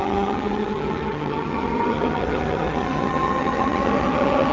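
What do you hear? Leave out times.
Electric train's traction inverters and motors whining, several tones rising slowly together in pitch as it accelerates, over the rumble of the train rolling.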